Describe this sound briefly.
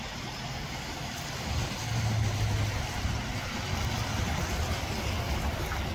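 Articulated MAN city bus driving past close by on a wet street.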